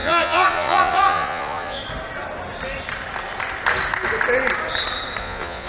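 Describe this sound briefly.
Basketball bouncing on a hardwood court, with voices of players and spectators calling and chatting throughout.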